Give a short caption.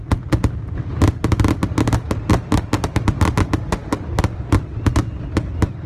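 Fireworks finale barrage.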